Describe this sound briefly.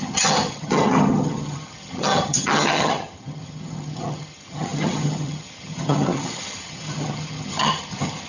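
Irregular wooden knocks and metal clicks from hands working a scissor jack fitted in a wooden worktable end frame, wood and metal parts knocking together.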